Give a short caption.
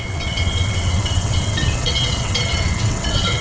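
Several cowbells ringing irregularly, their clangs at different pitches overlapping, over a steady low rumble.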